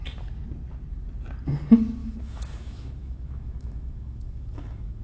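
Close-miked eating: chewing and biting into a chicken shawarma wrap, with wet mouth sounds and small clicks. There is a brief louder mouth sound about two seconds in.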